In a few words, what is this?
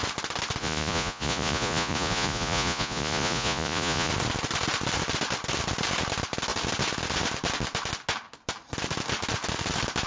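firework fountain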